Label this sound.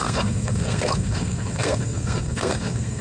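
water splashing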